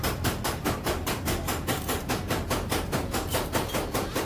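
Stick (arc) welding on a car's front bumper: an even run of sharp crackling cracks, about six a second.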